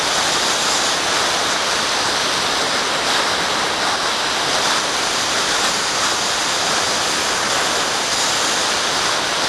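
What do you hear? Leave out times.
Steady rush of air over a camera mounted on the wing of a Graupner Cherry II electric glider in flight, with its motor off, gliding.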